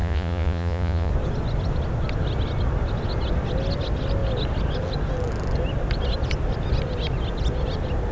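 Wind on the microphone makes a steady low rumble. From about two seconds in, small birds chirp and twitter in many short high notes.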